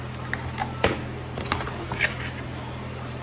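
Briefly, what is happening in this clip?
A cardboard takeout box and foil burger wrapper being handled, with a few light clicks and rustles, over a steady low hum.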